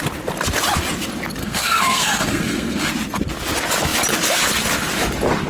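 Nylon fabric of a padded carp unhooking mat being handled, rustling with scattered sharp clicks, and a zip pulled in one longer stroke about one and a half seconds in that falls in pitch.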